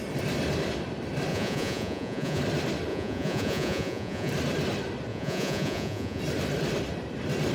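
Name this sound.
freight train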